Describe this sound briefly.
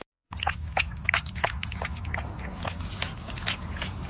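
A duckling peeping in quick runs of high chirps. After a break, a puppy laps water, a steady run of short clicks over a low rumble.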